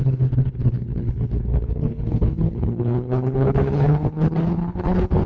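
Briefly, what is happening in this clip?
Sport motorcycle engine running through an Austin Racing aftermarket exhaust while being ridden through bends. Its pitch rises and falls several times as the throttle is opened and eased off.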